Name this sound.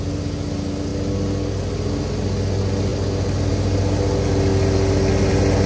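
lawn mower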